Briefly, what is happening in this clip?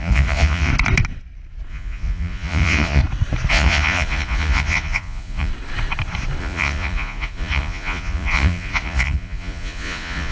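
Snowboard sliding and carving down a snow slope, the edge scraping snow with scattered short crunches, over rough wind buffeting on the GoPro's microphone.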